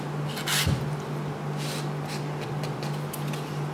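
A few short, scattered strokes of a nail file rubbing on acrylgel-coated fingernails, with a small knock about a second in, over a faint steady hum.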